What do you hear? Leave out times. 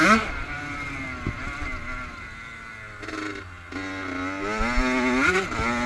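Honda CR85 two-stroke single-cylinder engine revving up and falling back again and again as the bike is ridden around a dirt track, heard from the rider's helmet.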